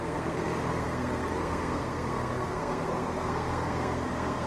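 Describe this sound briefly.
Heavy transport vehicle's diesel engine running at a steady pitch under way, with road noise, heard from outside the cab.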